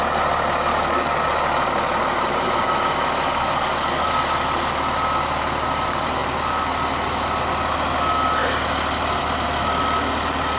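Fire engine's diesel engine running with a steady low rumble. Short, high reversing beeps sound every second or two from about three seconds in.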